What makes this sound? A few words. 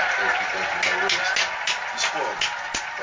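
hand claps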